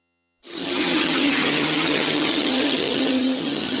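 Several open-wheel dirt-track race car engines running at speed together, a steady drone with a slightly wavering engine note. It starts abruptly out of silence well under a second in.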